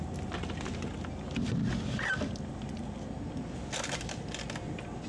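A thump about two seconds in, then the crinkling and clicking of plastic-wrapped frozen ice cream bars as a hand rummages through a shop freezer, about four seconds in.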